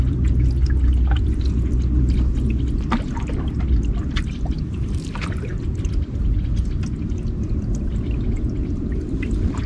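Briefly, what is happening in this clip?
Canoe paddle strokes in the water: the blade dipping and pulling, with drips and small splashes coming at irregular intervals over a steady low rumble.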